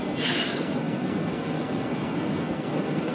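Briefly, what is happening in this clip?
Steady low road and engine noise inside a moving car's cabin.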